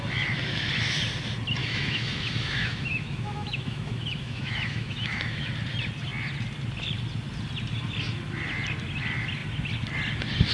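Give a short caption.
Crows cawing again and again, over a steady low rumble.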